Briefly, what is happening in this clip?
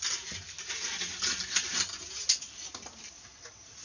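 Gear being handled against an aluminium boat hull.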